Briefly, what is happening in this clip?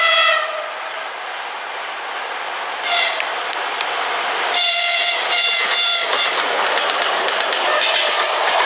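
A ChS4 electric locomotive's horn sounding a greeting.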